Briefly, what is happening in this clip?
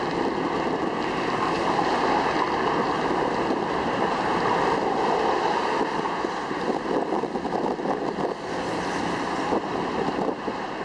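Jeepney running along a street, heard from on board: steady engine and road noise with wind buffeting the microphone.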